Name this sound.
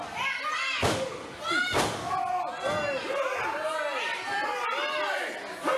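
wrestling ring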